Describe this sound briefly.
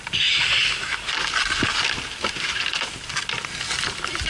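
Irregular clicks and knocks of ski jumping skis and gear being handled at close range.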